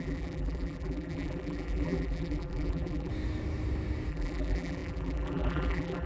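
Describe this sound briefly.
Running noise heard inside an E531 series electric train's trailer car at speed: a steady rumble of wheels on rail with a steady hum. Now and then come sharp knocks from wheels and track.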